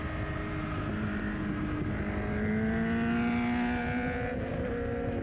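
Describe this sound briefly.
Honda CBR1000RR Fireblade's inline-four engine through a Leo Vince exhaust, revving hard under acceleration and dropping as it slows for corners, with wind rush over the camera.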